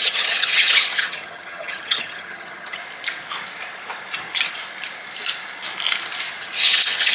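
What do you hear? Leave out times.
Paper burger wrapper crinkling and rustling in several short bursts, with quiet chewing and bites of the burger in between.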